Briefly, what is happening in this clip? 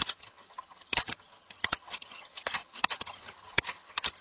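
Steel hand tools clicking, clinking and knocking against a removed front wheel hub and brake disc.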